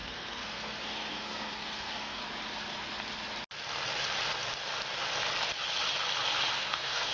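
Round slices of processed meat sizzling in oil in a frying pan on a gas stove: a steady hiss. The sound briefly cuts out just under three and a half seconds in and comes back louder and brighter.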